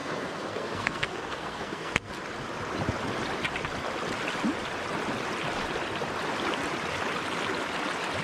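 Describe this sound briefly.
Shallow river riffle rushing steadily over stones.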